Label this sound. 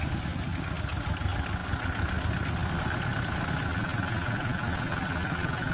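tractor engine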